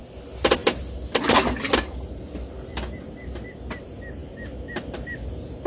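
Sharp clicks and knocks from fishing tackle being handled: a loud cluster about a half to one and a half seconds in, then single clicks every second or so.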